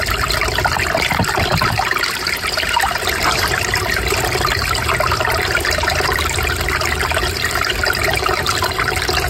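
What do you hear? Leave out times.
Slow-moving shallow creek trickling and babbling over stones and a small cascade between boulders, a steady, even flow.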